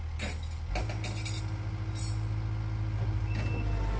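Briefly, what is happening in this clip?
Takeuchi TL10V2 compact track loader's diesel engine starts and runs steadily.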